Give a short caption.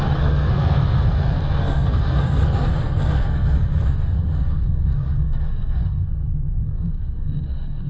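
Strong wind buffeting the microphone.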